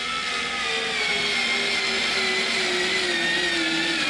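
A TackLife SDP60DCB 3.6-volt cordless screwdriver drives a Phillips wood screw into a block of wood with a steady motor whine. The pitch sags slowly as the screw sinks in, then winds down and stops near the end as the screwdriver reaches its torque limit.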